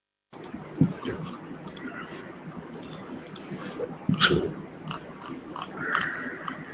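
Dead silence for the first half second, then faint room tone with scattered small clicks and soft handling noises; the sharpest clicks come about a second in and around the middle.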